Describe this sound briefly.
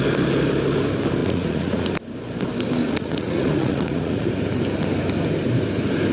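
Motorcycle riding along a wet road: its engine running steadily under wind rushing over the microphone.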